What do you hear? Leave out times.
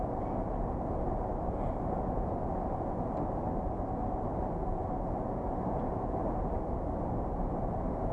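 Steady, muffled engine and tyre noise heard from inside a vehicle's cabin while driving at a constant speed through a long road tunnel.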